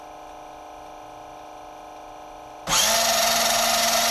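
Steady electrical hum, then about three seconds in the RC car's 9.6 V electric drive motor starts up and runs steadily. It is a loud whir with a high whine from the motor and gears, much louder than the hum.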